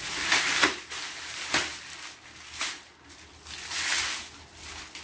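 Plastic packaging crinkling and rustling as plastic-wrapped boxes are handled, in irregular bursts with one sharper crackle a little under two seconds in.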